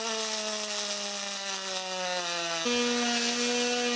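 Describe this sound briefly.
Pulsed MIG welding arc on aluminum from an HTP ProPulse 200, giving a steady pitched buzz.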